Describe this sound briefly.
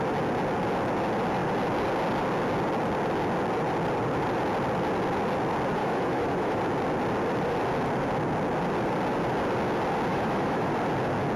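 Onboard sound of a Parkzone de Havilland Mosquito electric RC model in flight: propeller and motor noise mixed with wind rushing past the camera, loud and steady.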